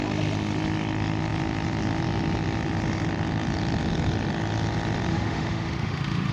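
Motorcycle engine running steadily at cruising speed, with wind rushing over the microphone and tyre noise from the road.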